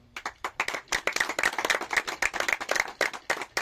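Applause: a group of people clapping, starting suddenly about a third of a second in and continuing as a dense stream of claps.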